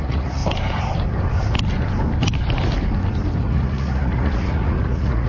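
Steady low rumble of a fishing boat's engine, with wind on the microphone and a few light knocks.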